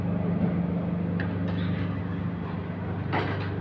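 Steady low hum of commercial kitchen machinery, with a brief clink of a utensil a little after three seconds.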